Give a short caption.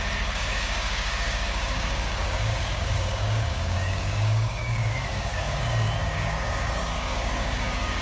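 Tormach 1100M CNC mill cutting an aluminium part: a steady spindle whine over a constant hiss from the mist-coolant nozzle.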